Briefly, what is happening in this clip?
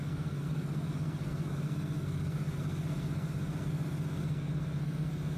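Class 156 diesel multiple unit's underfloor Cummins diesel engine heard from inside the carriage, working hard as the train pulls away from a station and accelerates, with a faint rising whine.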